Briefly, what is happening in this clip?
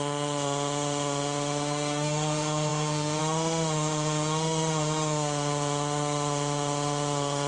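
Stihl MS660 two-stroke chainsaw running at full throttle while ripping lengthwise through a pecan log in a Norwood PortaMill PM14 chainsaw mill, its engine pitch dipping briefly a few times as the cut loads it.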